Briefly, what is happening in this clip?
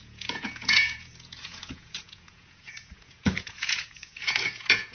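Durian husk being pried open along its seams with a meat-cutting knife: irregular clinks and knocks of the metal blade, with crackling and tearing as the rind splits.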